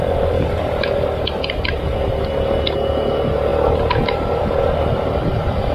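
Vehicle engine running steadily while travelling, a continuous low hum, with a few short high ticks about a half to four seconds in.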